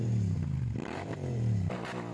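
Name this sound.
motorcycle exhaust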